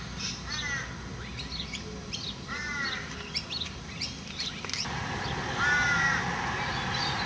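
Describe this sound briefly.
Crows cawing, a few drawn-out arching caws, with smaller birds chirping high and brief in between.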